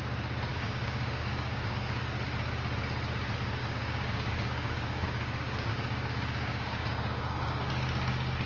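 Wisconsin VP4 air-cooled four-cylinder engine running steadily with no load while it warms up. The owner says it runs pretty smooth but still misses once in a while, for no reason he knows.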